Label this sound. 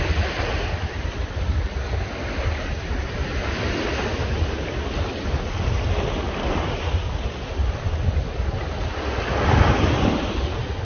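sea waves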